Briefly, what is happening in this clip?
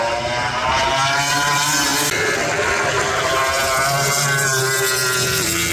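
Racing motorcycle engines at full speed on a circuit, their pitch rising and falling in steps as they shift gears, with more than one bike heard at once.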